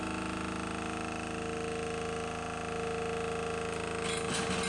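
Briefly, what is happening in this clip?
Small brushed DC motor running steadily, spinning a magnet disc over a copper coil: a continuous mechanical whine with several steady tones.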